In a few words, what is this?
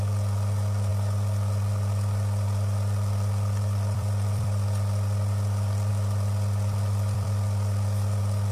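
electric motor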